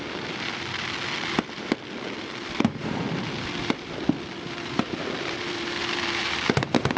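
Fireworks display: a dense, steady crackle with sharp bangs about every second or so, and a quick string of several bangs about six and a half seconds in.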